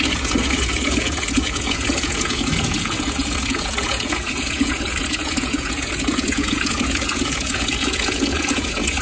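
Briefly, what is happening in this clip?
A stream of water pouring steadily from a spout into a tub of bathwater, splashing on the surface.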